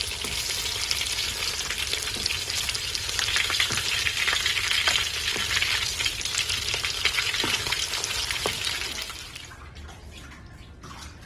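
Pork belly pieces, skin and fat on, sizzling and crackling in hot oil in a wok while they are stirred and turned with chopsticks. Near the end the sizzling cuts off, leaving quieter sounds.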